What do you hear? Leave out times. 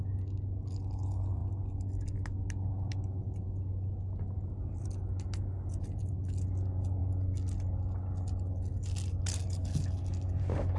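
Sharp little metallic clicks and rattles of a fishing lure and its hooks as a small fish is unhooked by hand.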